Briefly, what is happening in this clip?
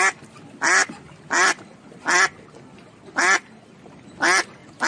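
Duck quacking: short quacks, often in pairs, repeated steadily throughout.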